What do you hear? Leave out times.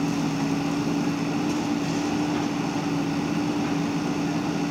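JCB backhoe loader's diesel engine running steadily while the backhoe arm works.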